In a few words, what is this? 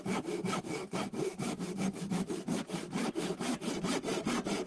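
handsaw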